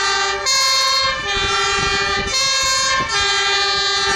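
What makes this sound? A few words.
siren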